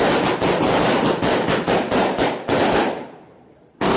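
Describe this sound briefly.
Aerial fireworks going off in quick succession: a dense run of crackling bursts and pops with a few short gaps.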